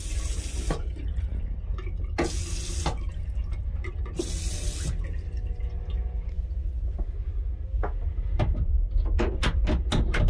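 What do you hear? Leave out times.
Running water in three short spurts.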